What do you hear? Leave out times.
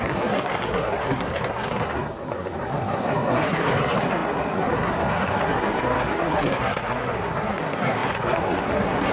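Wind rushing over the microphone of a moving motorcycle, with the engine running underneath.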